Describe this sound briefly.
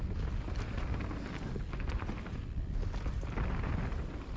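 Wind buffeting a helmet-camera microphone as a mountain bike rides fast down a dirt trail, a loud, heavy low rumble mixed with the rush of the tyres over the ground.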